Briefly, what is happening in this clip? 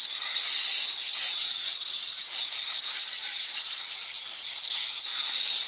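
Electric angle grinder with a polishing pad running against a wet stone slab, its whine rising and falling as the pad is pressed and eased on the surface.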